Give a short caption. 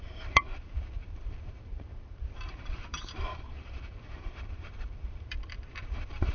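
Close rubbing, scraping and sharp knocking handling noise on a body-worn camera, with scuffing footsteps on jetty rocks, as the angler moves about carrying the landing net.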